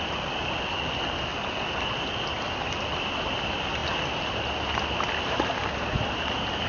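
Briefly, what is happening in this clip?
Rain-swollen creek rushing steadily over its bed.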